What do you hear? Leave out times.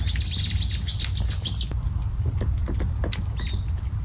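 Cats chewing and lapping food from bowls in faint scattered clicks, while small birds chirp in the background.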